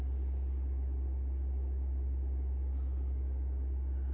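A steady low hum throughout, with two faint, brief rustles near the start and about three seconds in.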